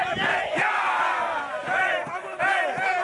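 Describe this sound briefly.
A crowd of young men, a football team, shouting and chanting together in a rowdy hype-up.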